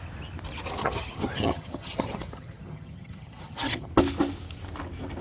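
Footsteps crunching over sand strewn with broken shells, with scuffing and scraping. A few sharper knocks stand out about three and a half and five seconds in.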